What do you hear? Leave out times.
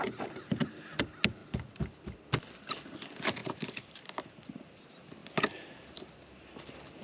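Clicks, taps and scraping as an old clearance-light base is worked off the motorhome roof.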